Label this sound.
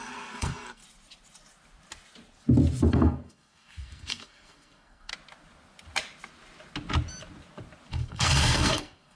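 power tool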